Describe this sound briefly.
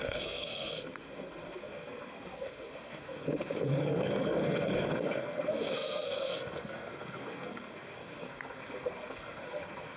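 A scuba diver breathing through a regulator underwater.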